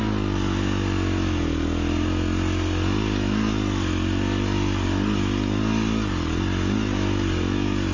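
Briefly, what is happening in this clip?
Husqvarna FE 350 dirt bike's single-cylinder four-stroke engine revving under load up a steep rocky trail, its pitch rising and falling again and again as the throttle is worked.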